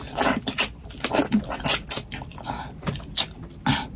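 Close-up eating of king crab leg meat: biting and wet chewing with a string of sharp lip-smacking clicks.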